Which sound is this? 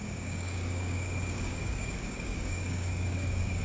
Soundscapes > Nature
250729 2926 PH Breezy night in a calm Filipino suburban area
Breezy night atmosphere in a calm Filipino suburban areas. (take 1) I made this recording at about 1:25AM, from the terrace of a house located at Santa Monica Heights, which is a costal residential area near Calapan city (oriental Mindoro, Philippines). One can hear the atmosphere of this place during a warm breezy night, with light wind in the leaves and plants, crickets and other insects chirping, and in the distance, some machineries, cows mowing, dog barking, and more. Recorded in July 2025 with an Olympus LS-P4 and a Rode Stereo videomic X (SVMX). Fade in/out applied in Audacity.